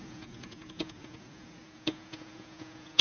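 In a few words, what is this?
computer keyboard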